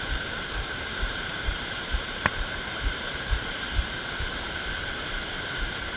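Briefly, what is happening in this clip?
Steady rush of water pouring over a low dam across the creek.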